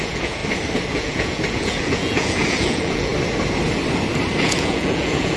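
Passenger coaches of the Pune–Howrah express rolling past, a steady rumble of steel wheels on the rails that grows a little louder about one and a half seconds in.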